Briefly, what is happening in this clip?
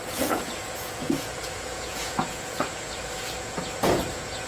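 Scattered knocks and thumps from a metal bucket and a sack being handled on a concrete floor, over a steady background drone.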